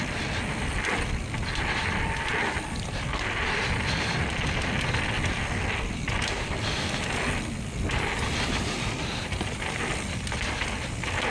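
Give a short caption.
Mountain bike rolling fast down a dirt trail: a steady rush of tyre noise and wind on the camera microphone, with occasional knocks and rattles as the bike goes over bumps.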